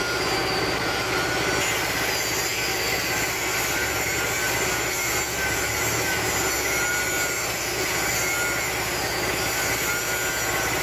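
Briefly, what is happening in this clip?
Case backhoe loader's diesel engine running steadily while its arm holds a slung steel weighbridge plate.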